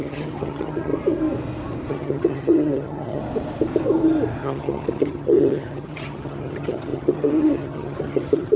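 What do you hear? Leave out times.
Domestic pigeons cooing, one low coo after another.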